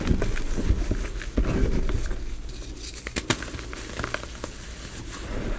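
Hands squeezing and pressing into loose gym chalk powder and soft reformed chalk pieces, giving soft, muffled crunching and crumbling with scattered crackles. Two firm squeezes come in the first couple of seconds and a softer one near the end, with only light crumbling between.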